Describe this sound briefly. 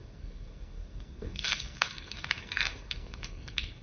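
Slime squeezed out of a plastic piping bag.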